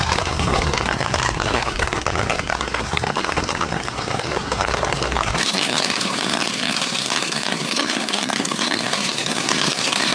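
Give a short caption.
Steady hiss of light rain outdoors.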